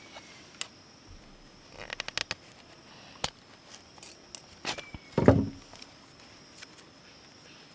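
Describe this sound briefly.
Forest ambience: a steady high insect drone.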